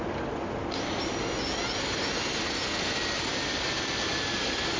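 Electric drill switched on about a second in and running for about four seconds, its pilot bit cutting a starter indentation into a brass bushing; a loud high whine that dips slightly in pitch as it bites, then stops suddenly. Low wind noise underneath.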